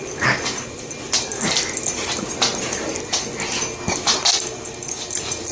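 Large dog right at the microphone, making irregular short breathy and rustling noises, with a brief high whimper near the end.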